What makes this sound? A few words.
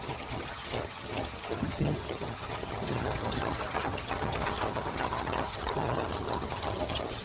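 rain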